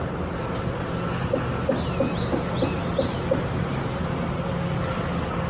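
A vertical band sawmill runs steadily as its blade cuts along a log, a continuous buzzing hum. About a second in comes a quick series of seven short, sharp ticks, roughly three a second, with faint high chirps over them.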